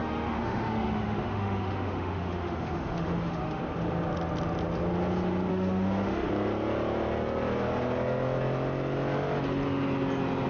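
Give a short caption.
BMW E46 M3's 3.2-litre straight-six heard from inside the cabin, driven hard on track.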